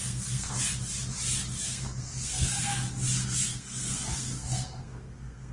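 Chalkboard duster wiping chalk off a blackboard in repeated rubbing strokes, stopping about five seconds in.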